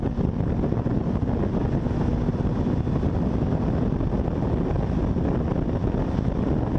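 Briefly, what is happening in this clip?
Motorcycle engine running at a steady cruise under heavy wind and road noise.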